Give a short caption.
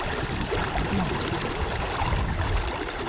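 Steady rush of a shallow river around a wading angler, with small splashes as his hand works in the water beside a hooked salmon.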